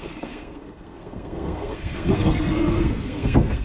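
Wind buffeting the bike-mounted camera's microphone and tyres rolling over packed dirt as a mountain bike rides a dirt-jump line. The rumble gets louder about two seconds in, and there is a sharp knock from the bike near the end.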